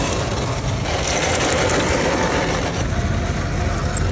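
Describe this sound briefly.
Small electric RC rock crawler driving over loose gravel.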